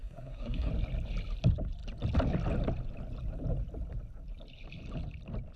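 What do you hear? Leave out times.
Ducks paddling and splashing in a kiddie pool, picked up by a GoPro in its waterproof housing at the waterline.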